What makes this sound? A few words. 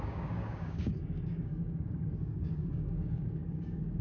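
engine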